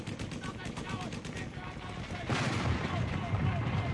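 Rapid gunfire rattling throughout. About two and a half seconds in comes a louder blast, followed by a low rumble.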